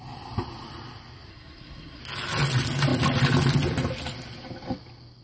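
Superheated water in a glass jar erupting into violent boiling as ground coffee is dropped in, the grains giving the bubbles somewhere to form. A hissing fizz after a small tap, then a loud rush of bubbling and spluttering for about three seconds that stops suddenly.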